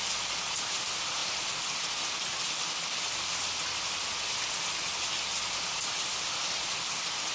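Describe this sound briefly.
Steady rain, a continuous hiss of falling rain with faint scattered drop ticks, used as an ambient background track.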